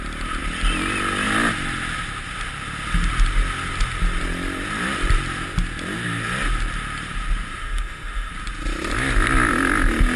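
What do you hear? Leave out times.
Motocross bike engine under race throttle, heard from a camera on the bike.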